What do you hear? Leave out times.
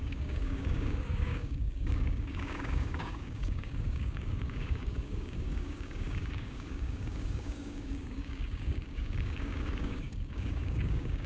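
Giant Reign full-suspension mountain bike riding fast down a dirt flow trail, heard through a GoPro's microphone: a steady low wind rumble on the mic, with crackly tyre-on-dirt noise and the rattle of the bike, and a few brief dips along the way.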